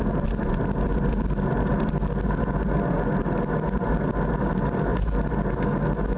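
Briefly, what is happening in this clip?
Steady, loud wind rumble and rolling noise picked up by a camera mounted on a moving bicycle.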